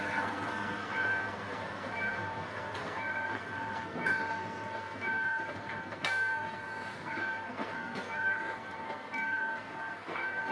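Level-crossing warning signal chiming in a steady repeated two-tone pattern, about three chimes every two seconds, while passenger coaches roll past with the rumble of wheels on rail and occasional clacks over rail joints.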